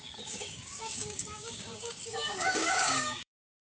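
A rooster crowing a little over two seconds in. The crow is cut off abruptly by a short dropout in the audio.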